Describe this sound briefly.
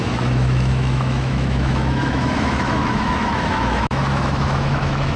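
Slow-moving trucks and street traffic, with a steady low engine hum under general road noise. Voices and shouts from the crowd are mixed in.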